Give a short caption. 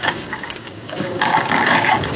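Pliers and gloved hands working the rusted parking brake shoe hold-down springs and clips off the backing plate: irregular metallic clicks, clinks and scrapes.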